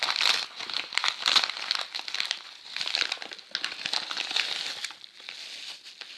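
Padded paper mailer and plastic bubble wrap crinkling and crackling as they are handled by hand and pulled open. The sound comes in dense bursts for about five seconds, then grows fainter as the bubble-wrapped figure comes out.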